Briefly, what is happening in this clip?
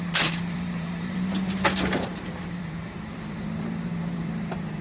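Loud, steady turbine noise of Navy MH-60 Seahawk helicopters running.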